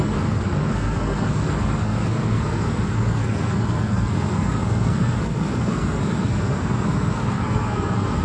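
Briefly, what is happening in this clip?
Steady road noise heard from inside a moving car in a road tunnel.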